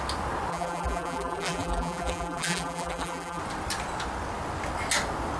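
Scattered sharp metallic clicks of a large Allen wrench working a bolt as the secondary spindle's mount is tightened on the mill head, about seven in all, the loudest near two and a half and four and a half seconds in, over a faint low hum.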